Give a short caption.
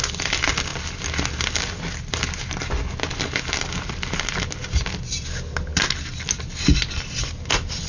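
Blocks of semi-dyed gym chalk being snapped and crumbled by hand into a pile of chalk powder.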